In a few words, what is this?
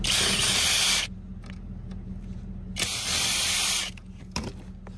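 power drill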